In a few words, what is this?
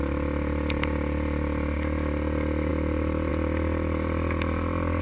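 ATV engine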